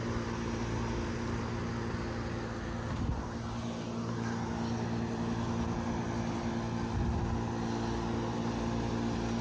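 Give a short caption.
Outdoor central air conditioner condensing units running: a steady low compressor hum under the whoosh of their fans.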